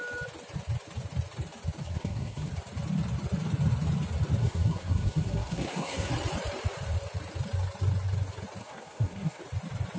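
Road traffic at a railway level crossing: the engines of waiting motorcycles, a car and a truck idling, then pulling away as the barriers lift. An uneven low rumble runs under it, with a louder swell of engine noise about five and a half seconds in as the traffic moves off.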